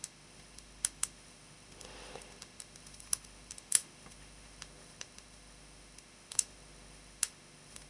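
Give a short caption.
Lock pick and tension wrench working the pin tumblers of a Chubb 40mm brass padlock: small, irregularly spaced metallic clicks and ticks as the pick lifts the pins.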